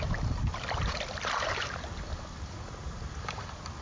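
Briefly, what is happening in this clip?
Splashing water as a hooked trout thrashes at the surface close to the bank.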